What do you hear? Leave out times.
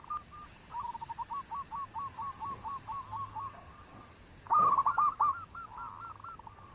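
Zebra dove (perkutut) cooing.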